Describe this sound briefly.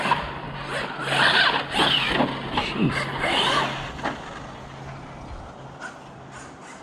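Losi Super Baja Rey 2.0 large-scale electric RC desert truck driven hard on a dirt track: the brushless motor whines, rising and falling with the throttle, over a constant crackle of tyres and dirt.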